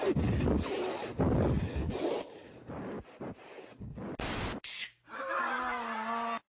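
Loud, heavily distorted and garbled audio with warped, voice-like groans and choppy bursts. Near the end a wavering pitched tone is held for about a second, then everything cuts off abruptly.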